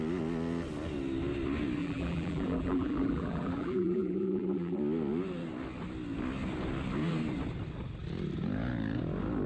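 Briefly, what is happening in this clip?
Motocross bike engine heard from on board, revving up and dropping off again and again as the rider opens and closes the throttle through the track.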